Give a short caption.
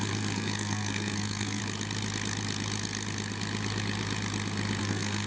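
de Havilland DH-98 Mosquito's Merlin V12 engines idling on the ground, a low, even drone that holds steady throughout.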